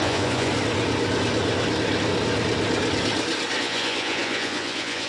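Double-stack intermodal well cars rolling past: a steady, loud rumble and rattle of steel wheels on rail. The deep low rumble underneath drops away about three seconds in.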